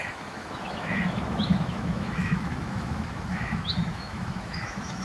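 Birds calling: short, repeated calls about once a second with a few higher chirps between them, over a steady low rumble of wind on the microphone.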